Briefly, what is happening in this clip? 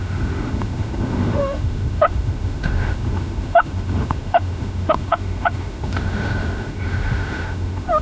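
Turkey calls.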